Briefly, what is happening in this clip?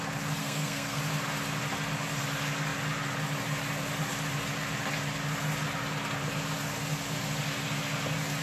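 Shrimp sizzling in a frying pan with butter, garlic and oyster sauce, a steady hiss over a constant low hum, punctuated by a few sharp clicks of utensils against the pan.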